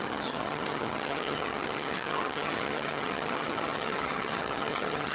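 Small motorboat engines running slowly at low revs as the boats move through a lock, a steady low hum, with faint voices in the background. A short sharp knock near the end.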